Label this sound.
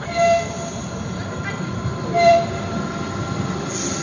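electric train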